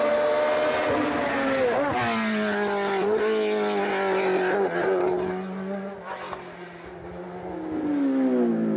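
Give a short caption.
Racing car engine revving hard up a hill-climb course, its pitch repeatedly rising and dropping with gear changes and lifting for bends. It grows louder as the car approaches.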